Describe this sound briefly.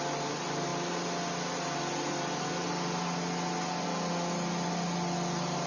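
Blast furnace taphole machine running in the cast house.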